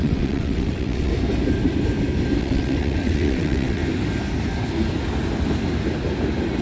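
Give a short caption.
Diesel freight train locomotive horn blowing for the crossing: a few shorter, fainter blasts.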